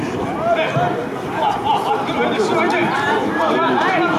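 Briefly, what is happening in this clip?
Several voices calling and shouting across a football pitch during play, overlapping and rising and falling throughout.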